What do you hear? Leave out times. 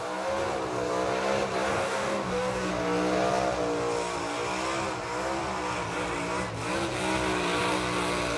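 A burnout car's engine held at high revs, its pitch wavering up and down as the throttle is worked, over the continuous screech of spinning rear tyres.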